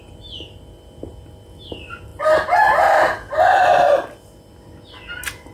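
A rooster crowing once, about two seconds in, in two drawn-out parts lasting about two seconds together. A few faint, high, falling chirps come before and after it.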